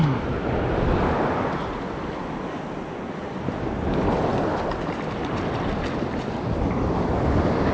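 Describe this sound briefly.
Surf washing and water lapping close to the microphone, with wind on the mic, swelling and easing.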